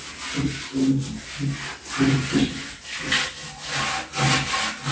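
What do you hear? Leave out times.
A cloth rubbing back and forth along a wooden wall shelf, wiping it down with furniture polish to remove dust, in repeated rough strokes.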